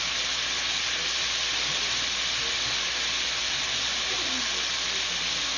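Sausages, green bell pepper and onion sizzling steadily in a frying pan over turned-up heat.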